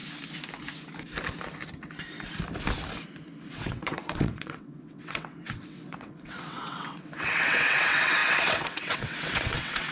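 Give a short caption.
Packaging rustling and plastic handling as a Klymit V Seat inflatable cushion is unwrapped.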